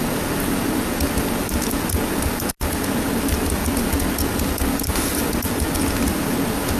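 Typing on a computer keyboard: faint, irregular key clicks over a low steady hum, with the sound cutting out for an instant about two and a half seconds in.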